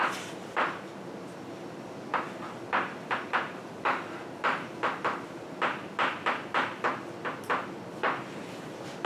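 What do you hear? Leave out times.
Chalk writing on a blackboard.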